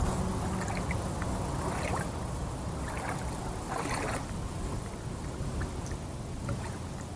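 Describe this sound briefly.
Small waves lapping and slapping against a small model boat hull, over low wind rumble on the microphone.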